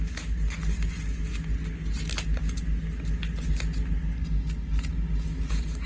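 A sheet of white paper being folded and creased by hand into an origami frog: scattered soft crinkles and clicks of paper, over a faint low hum.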